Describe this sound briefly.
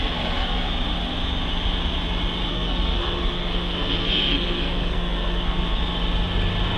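HCP 72 hose crimping machine's hydraulic oil pump and motor running, a steady mechanical hum with a constant low tone.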